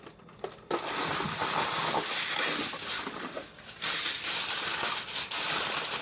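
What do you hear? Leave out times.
A sheet of aluminium foil crinkling as it is handled and pressed down over a roasting pan.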